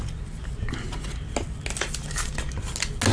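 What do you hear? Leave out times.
Foil wrappers of baseball card packs being torn open and crinkled by hand, with scattered small clicks.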